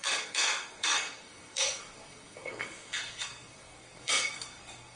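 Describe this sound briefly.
A spoon knocking and scraping against a mixing bowl and a metal saucepan as the last of the cake batter is scraped out.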